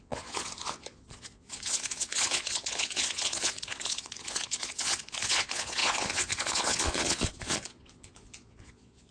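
A trading-card pack wrapper being torn open and crinkled by hand: a dense crackling and tearing that starts about half a second in and stops a couple of seconds before the end.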